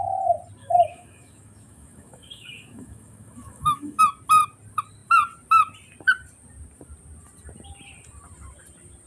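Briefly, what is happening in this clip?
A dove cooing.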